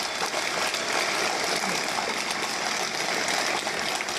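A large crowd applauding steadily, a dense, even mass of hand claps.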